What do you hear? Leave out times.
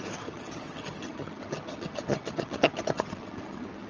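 Cloth rag rubbing and scrubbing around the trigger guard of a Smith & Wesson 360SC revolver, heard as faint, quick scratchy strokes.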